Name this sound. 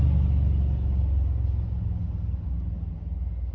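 vehicle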